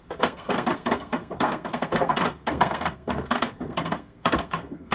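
A quick, irregular run of sharp taps and knocks, several a second, that fades near the end.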